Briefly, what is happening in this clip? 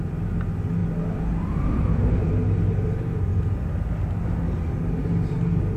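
Steady low rumble of background noise.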